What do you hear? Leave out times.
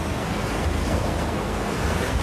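Wind buffeting the microphone over choppy open sea, with waves splashing. It is a steady rush with uneven low rumbling gusts.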